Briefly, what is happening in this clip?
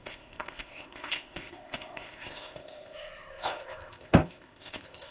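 Close-up eating sounds of two people eating chicken curry and rice by hand: wet chewing and mouth clicks, with fingers working food on steel plates.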